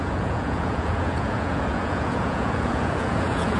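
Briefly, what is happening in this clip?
Steady rushing rumble of riding a bicycle over a concrete garage floor, tyre noise mixed with wind on the microphone, growing gradually louder.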